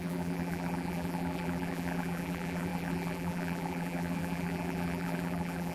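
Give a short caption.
Heavy diesel construction machinery running steadily.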